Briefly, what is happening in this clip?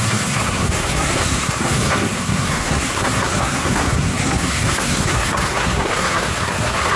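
Open-deck tour boat running at speed: a steady low engine drone under the rushing hiss of spray thrown off the hull, which swells and eases, with wind buffeting the microphone.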